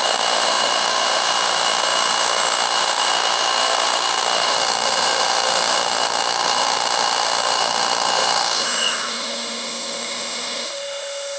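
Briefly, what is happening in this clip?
Two rotary hammers, a Hilti Neuron TE 50-22 cordless and a corded one, hammer-drilling into concrete at the same time with dust-extraction vacuums drawing through hollow bits.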